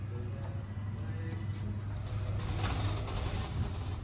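Cargo lift car humming steadily, with a light click as a floor button is pressed near the start, then the lift doors sliding shut with a louder rushing rumble for about a second and a half, from about halfway through.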